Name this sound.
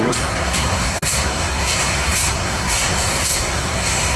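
sawmill engine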